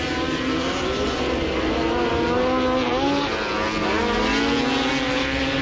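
Several racing snowmobiles running at full speed, their overlapping engine notes rising and falling as the sleds pass by.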